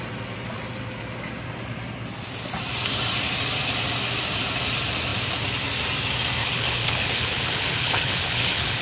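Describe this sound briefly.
Chicken breasts frying with diced onion and bell pepper in a non-stick pan, sizzling.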